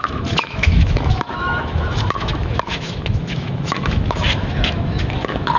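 Pickleball rally: repeated sharp pops of paddles hitting the plastic ball and the ball bouncing on the hard court, coming at uneven intervals, with shoe scuffs and footsteps of players moving around the court.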